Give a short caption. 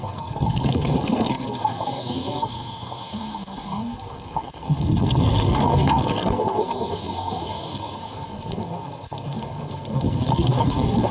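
Scuba diver breathing through a regulator underwater: a hissing inhale.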